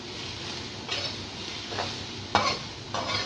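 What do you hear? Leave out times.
A spoon stirring and scraping chopped banana flower in a frying pan, with irregular knocks and scrapes against the pan over a steady sizzle of hot oil.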